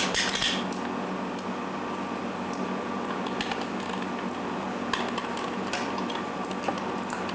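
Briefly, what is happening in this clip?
Clicks and rattles of a child's red plastic toy camera being handled and pressed.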